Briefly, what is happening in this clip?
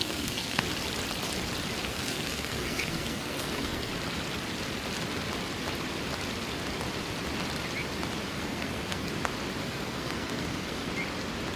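Steady patter of monsoon rain on floodwater.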